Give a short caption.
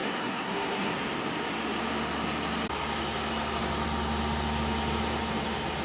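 Rendering plant machinery running: a screw press and a decanter centrifuge spinning at high speed. The sound is a loud, steady mechanical drone with a constant whine and a low hum.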